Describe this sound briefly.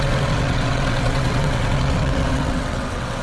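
JCB 3CX backhoe loader's diesel engine running steadily as the machine works, its level rising and falling.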